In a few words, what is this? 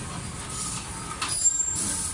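pneumatic valve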